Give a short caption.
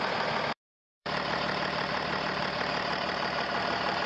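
Cummins N14 Plus six-cylinder diesel engine of a semi truck running steadily at idle with a knocking diesel clatter.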